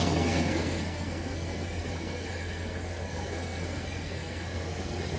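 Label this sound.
passenger train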